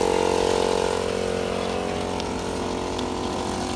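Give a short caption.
A machine motor running steadily.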